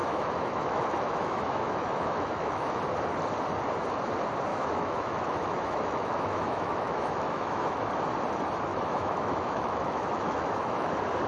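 Steady rushing of river water running fast over a shallow riffle.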